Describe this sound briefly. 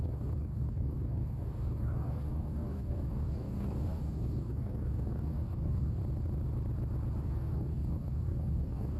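Motorcycle engine idling with a steady low rumble while stopped, picked up by a camera mounted on the bike.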